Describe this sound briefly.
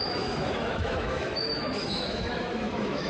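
A few dull thumps, with two brief high-pitched squeaks, over a murmur of background voices in a large room.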